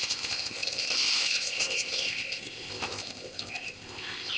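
Water splashing and trickling with small clicks and drips, as when something is washed by hand under running or poured water. A bird chirps a few times near the end.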